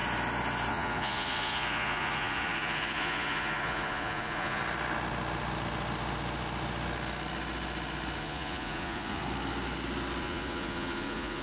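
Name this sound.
diesel engine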